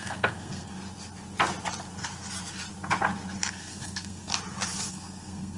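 Paper pages of a picture book rustling and flicking as it is handled and a page is turned: a scattering of short papery rustles and clicks over a faint low hum.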